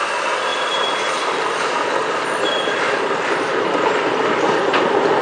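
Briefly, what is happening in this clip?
A Volvo FH truck with a multi-axle flatbed trailer driving past in city traffic: diesel engine running and tyre noise.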